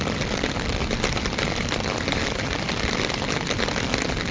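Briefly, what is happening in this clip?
Steady rain falling, an even hiss of drops with a low rumble underneath.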